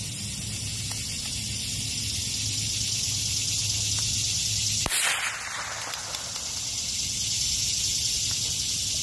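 A single shot from a CZ 457 MTR .22 LR bolt-action rifle, about halfway through: one sharp crack with a short echo trailing off, followed about a second later by two faint clicks.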